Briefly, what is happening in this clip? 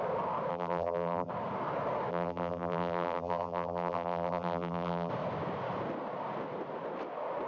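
Eurofighter Typhoon jets' Eurojet EJ200 turbofans running for take-off without afterburner.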